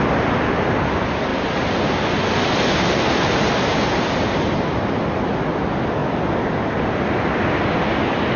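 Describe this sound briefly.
Ocean surf washing steadily onto a sand beach.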